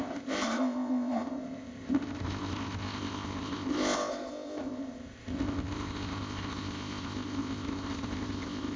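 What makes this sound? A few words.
car engine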